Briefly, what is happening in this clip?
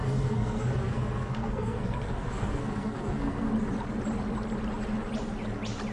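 Steady rushing noise like running water, with a faint low hum beneath it.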